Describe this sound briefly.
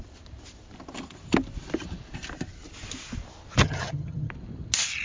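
A Yeti hard-sided cooler being opened and rummaged through: scattered knocks and clunks from the lid and the contents.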